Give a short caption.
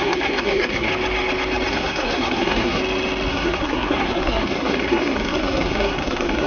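Small garden branch shredder running steadily.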